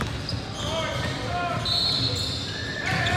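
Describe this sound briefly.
Basketball game in a gym: the ball bouncing on the hardwood court amid shouting and chatter from players and onlookers, with sharp short knocks and brief high squeaks.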